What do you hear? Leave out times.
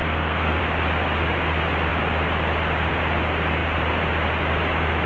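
Mooney M20C single-engine plane in flight: a steady engine and propeller drone with a low hum under an even rushing hiss of cabin noise.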